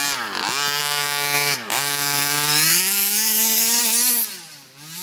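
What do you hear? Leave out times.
HPI Baja 5B SS RC buggy's small two-stroke petrol engine running steadily at a low, even pitch.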